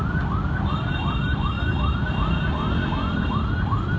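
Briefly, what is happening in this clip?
Vehicle siren yelping in traffic.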